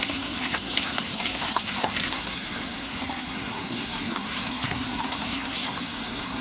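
Water from a garden hose pouring and trickling onto grass while a dog drinks at the stream, over a steady low hum.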